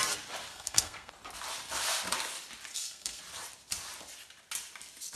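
Thin plastic fridge-shelf liner sheets being handled: a burst of rustling at the start, then scattered light rustles, taps and clicks.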